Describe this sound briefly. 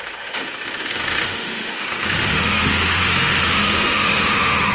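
Crawler tracks of a CAT excavator squeaking and clanking as it travels.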